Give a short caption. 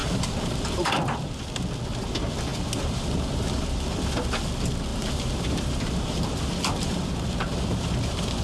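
Heavy rain and hail pelting a moving car, heard from inside the cabin: a dense steady drumming over low tyre and road rumble on the hail-covered pavement, with scattered sharp knocks and squeaks.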